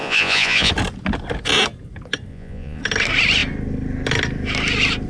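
Electric trolling motor humming steadily from about two and a half seconds in. Several brief scraping handling noises from the rod and reel are heard over it.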